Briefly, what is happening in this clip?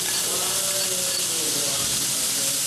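Fried rice sizzling on a hot teppanyaki griddle, steady hissing throughout, with metal spatulas scraping and tapping against the plate as the rice is stirred and turned.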